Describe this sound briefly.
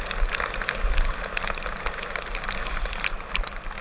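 Rockrider 9.1 mountain bike running fast down a wet dirt and gravel track: a steady crackling hiss of tyres over wet grit, with dense clicks and rattles as the bike jolts over stones. Wind buffets the microphone in gusts throughout.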